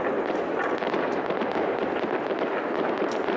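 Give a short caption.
A fireworks display: a dense, continuous crackle of many small pops.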